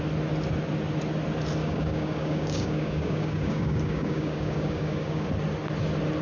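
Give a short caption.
Metal handcuffs clinking and clicking as they are fitted around a wrist and ankle.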